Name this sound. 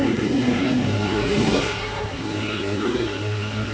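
vehicle engine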